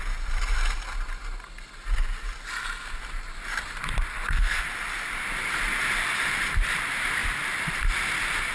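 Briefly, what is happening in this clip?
Skis hissing and scraping over packed snow, picked up by a GoPro helmet camera.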